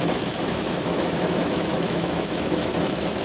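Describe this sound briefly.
Rain falling on a car's windscreen and roof, heard from inside the moving car, over a steady hum of engine and road noise.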